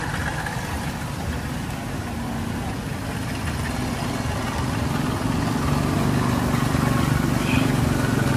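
Steady low rumble of outdoor background noise, growing slightly louder past the middle.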